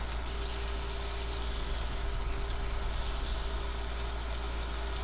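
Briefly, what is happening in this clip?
Sea robin tail searing in hot oil in a frying pan, sizzling steadily.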